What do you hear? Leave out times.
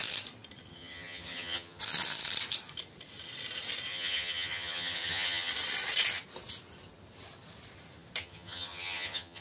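Geared wheel motor of a small plastic toy car whirring in strokes as a hand pushes it back and forth across a concrete floor.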